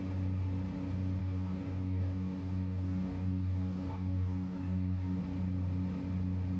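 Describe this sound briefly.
Seaplane's propeller engines running steadily on the landing approach, heard from inside the cabin.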